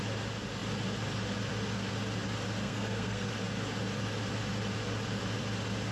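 Steady low hum with an even hiss: room background noise from a running appliance or fan, unchanging throughout.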